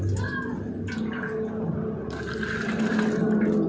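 Liquid splashing and sloshing as the tractor air cleaner's wire mesh screens are washed by hand in diesel, over a steady low hum.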